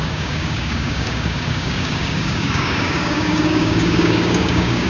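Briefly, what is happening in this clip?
Car interior while driving in the rain: a steady low rumble of engine and road noise through the cabin.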